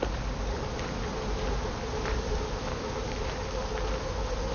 Legiendamm, Berlin, Deutschland - engelbeckenwalk
a walk from Dragon Fountain to Indian Fountain in the direction of the Angel Pool and pass under the Waldemar Road
21 November 2020